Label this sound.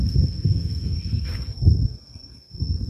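insect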